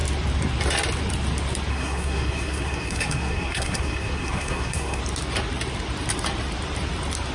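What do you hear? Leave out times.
Small wood fire crackling in a stainless steel fire box, with scattered sharp pops.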